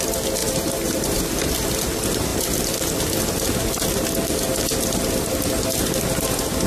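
Soft background ambience: a steady hiss with scattered light clicks, a few louder than the rest, and faint held tones underneath.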